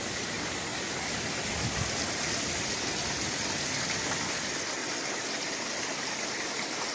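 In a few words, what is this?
waterfall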